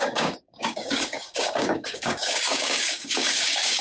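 A small cardboard box being opened and its packaging handled to take out a plug adapter: a run of clicks and taps, then a steady crinkling rustle from about two seconds in.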